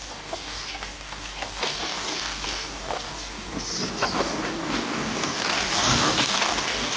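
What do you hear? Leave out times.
Water sloshing and reeds brushing and rustling as a boat is poled through a reed marsh, with scattered knocks.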